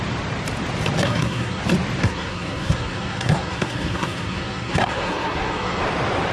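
A run of sharp knocks and clinks, some with a short metallic ring, as a wooden stick is pressed and tied down across a foil-sealed metal pot lid. The loudest knock comes about five seconds in, after which a steady rushing like wind takes over.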